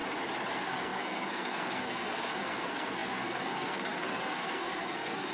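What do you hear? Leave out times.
Westland Sea King helicopter hovering close overhead, its rotors and turbines making a steady, loud drone that does not change.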